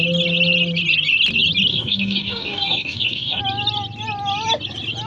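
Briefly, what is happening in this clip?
A crowd of baby chickens peeping all at once: a dense, continuous high-pitched chirping with no let-up.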